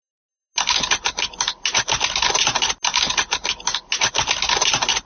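Rapid computer-keyboard typing, a dense run of key clicks with a few brief pauses, starting about a second in and stopping suddenly near the end.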